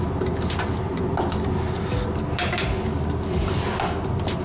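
A metal spoon ticking and scraping against a stainless steel mixing bowl as a thick mashed-chickpea burger mix is stirred, with a few sharper clinks.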